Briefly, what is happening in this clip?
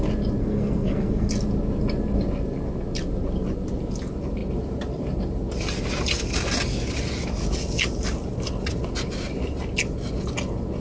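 Close-up chewing and biting of takeout General Tso's chicken, with scattered sharp clicks of a plastic fork on a foam container, over a steady low hum inside the car cabin.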